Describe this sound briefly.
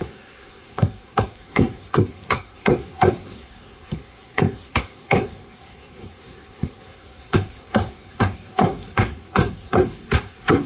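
Small hatchet chopping a wooden cup blank to shape.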